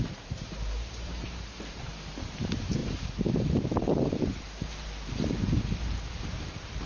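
Wind buffeting the camera microphone in gusts: a low rumble, strongest in two gusts around the middle.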